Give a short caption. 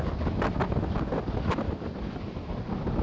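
Strong wind buffeting the microphone on a ferry's open deck while under way, a loud low rumble with a few sharp crackles, over the rush of the sea.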